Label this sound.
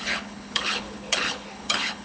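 stirring eggs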